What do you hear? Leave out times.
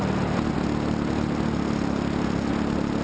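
Kart's Briggs & Stratton LO206 single-cylinder four-stroke engine running at race pace, heard onboard.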